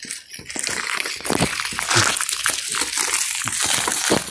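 Loose gravel and dirt crunching: a dense, irregular run of small crackles and scrapes that starts about half a second in.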